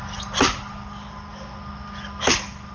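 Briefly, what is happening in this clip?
Axe chopping into a box elder log.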